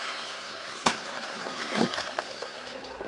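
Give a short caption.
Water trickling and splashing, with a sharp knock now and then.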